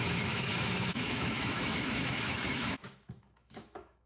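Food processor motor running at a steady pitch as its blade chops cooked cauliflower into cauliflower rice, cutting off about three seconds in. A few light plastic clicks follow as the lid is taken off the bowl.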